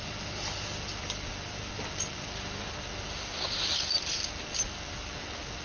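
Steady background hiss with a few faint scattered clicks, and a quick cluster of sharp, high clicks about three and a half seconds in.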